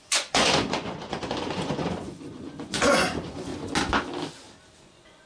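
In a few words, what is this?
hockey pucks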